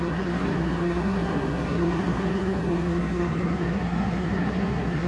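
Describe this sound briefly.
Steady hum of a standing train's diesel engine idling at the station.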